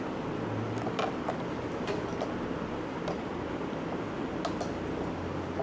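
Steady room noise, with a few sharp clicks and knocks scattered through it.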